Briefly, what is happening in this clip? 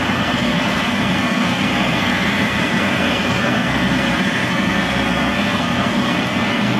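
PVC artificial marble sheet extrusion line running: a loud, steady machine hum with faint steady high whines above it.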